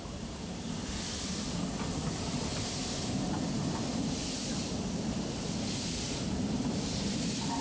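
Beyer Peacock 2-4-0T steam tank locomotive pulling its train away, its exhaust beats coming slowly as hissing puffs about every one and a half seconds, over the low rumble of the coaches rolling past.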